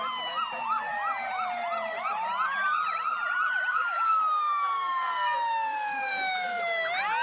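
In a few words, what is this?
siren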